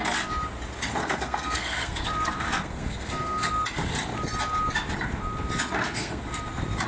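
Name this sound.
excavator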